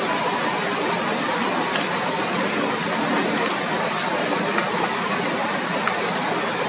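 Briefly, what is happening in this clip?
Steady outdoor background hiss, even and unchanging, with a few faint, brief ticks scattered through it.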